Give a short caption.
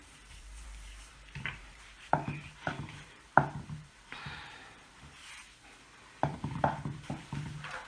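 Plastic fondant smoother and hands rubbing over fondant on a cake and knocking against its glass plate: a run of short, irregular taps and scrapes.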